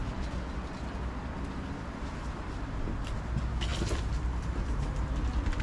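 Wheeled suitcase rolling with a steady low rumble across the floor, with a few short clicks about two and a half and three and a half seconds in.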